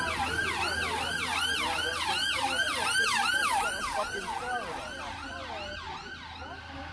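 Ambulance siren sounding a fast yelp, its pitch sweeping up and down about three times a second, loudest a few seconds in and then fading.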